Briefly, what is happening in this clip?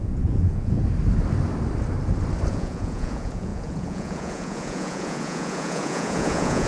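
Small waves washing onto a sandy shore, swelling and easing, with wind buffeting the microphone.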